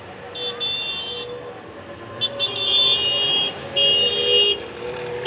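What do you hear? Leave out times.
Vintage car horns tooting as the cars drive past.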